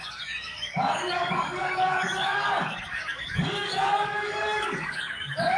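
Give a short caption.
Several caged white-rumped shamas (murai batu) singing at once, a dense mix of high chirps and whistled trills.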